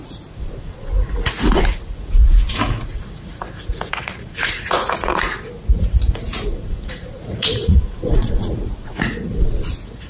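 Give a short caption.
Small plastic slime containers and a glitter bottle being handled and opened: irregular plastic clicks, taps and crinkles.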